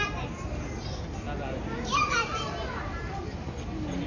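Children's voices calling out among zoo visitors, two short high-pitched bursts, the louder one about two seconds in, over a steady background hum.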